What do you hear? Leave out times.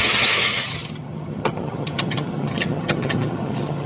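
Power tool motor spinning a 1/4-inch drive 13 mm swivel socket to back out a bolt.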